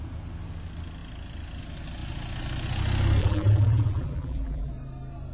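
A car drives past: its engine and tyre noise grow louder to a peak about three and a half seconds in, then fade away.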